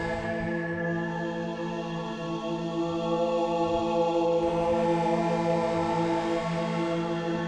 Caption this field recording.
Here is a recording of a voice piece that took place at the Drewelowe Gallery in the Visual Arts Building. This recording was recorded on a Tascam DR-100MKIII